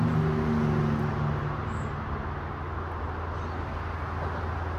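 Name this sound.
road traffic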